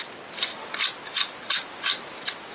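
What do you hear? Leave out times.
Threaded steel drawbar tube being screwed by hand into a steel collet chuck.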